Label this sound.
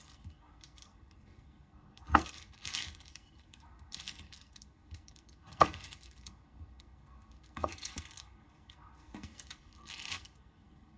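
paper rustling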